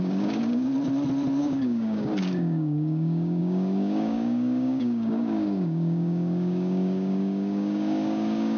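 Honda Civic's four-cylinder engine heard from inside the cabin during a hard acceleration run through the gears. The engine note climbs, drops at gear changes about one and a half and five and a half seconds in, then climbs slowly again in the higher gear.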